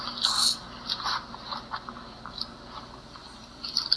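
Handling noise of a recordable picture book: a short rustle as a page is turned, then scattered small clicks and scrapes.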